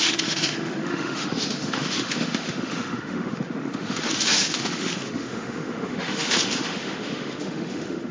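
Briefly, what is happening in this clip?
Battle din: a noisy mass of soldiers' voices under a steady rumble, broken by repeated sharp clatters and knocks.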